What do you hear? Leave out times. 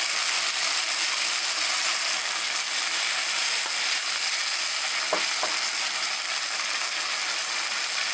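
Chunks of eggplant, potato and okra sizzling steadily in oil in a nonstick frying pan.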